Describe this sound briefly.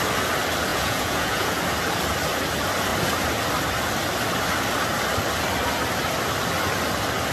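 Fast mountain river rushing over shallow rapids, a steady, unbroken roar of white water.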